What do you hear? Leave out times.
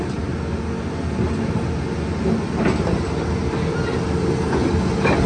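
Caterpillar 315D2 crawler excavator with its diesel engine running steadily while the boom and bucket are worked. Over the engine hum come a dozen or so sharp knocks and clanks.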